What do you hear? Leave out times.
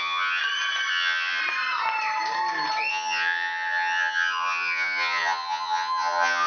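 A group of young children shouting and squealing together in long, high-pitched cheers.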